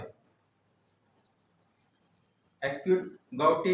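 A cricket chirping steadily in a high, even pulse, about three chirps a second. A man's voice speaks briefly near the end.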